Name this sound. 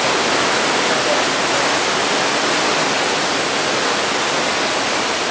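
ship wake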